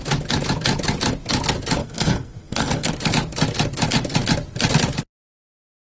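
Typewriter being typed on: a quick run of key strikes, a brief pause about two and a half seconds in, then more typing that stops abruptly about five seconds in.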